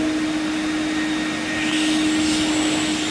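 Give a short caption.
Canister wet-dry vacuum and rotary single-disc floor scrubber running together on carpet.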